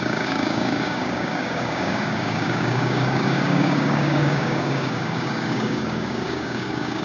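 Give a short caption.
Medical helicopter's rotor and engine running steadily on the ground.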